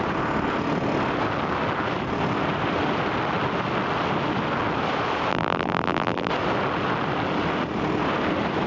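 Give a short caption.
X18 super pocket bike's small engine running steadily while under way, largely buried under heavy wind noise on the helmet-mounted microphone.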